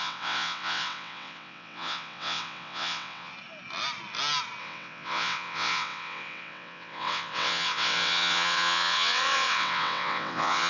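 Traxxas Jato nitro RC car engine being blipped in short revs, about two a second, then held in one long rev that rises and falls about seven and a half seconds in, followed by three quick blips near the end.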